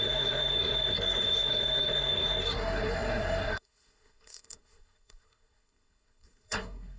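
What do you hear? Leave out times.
A 1991 Yanmar B50 excavator's diesel engine idling.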